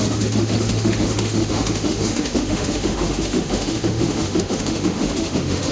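Milking parlour machinery running: a steady low hum with a constant hiss.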